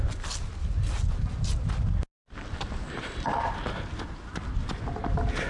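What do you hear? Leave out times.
A runner's footsteps while jogging, with short steps heard over a low rumble on the microphone.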